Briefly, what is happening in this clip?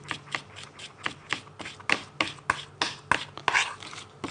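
Chef's knife mincing garlic on a cutting board.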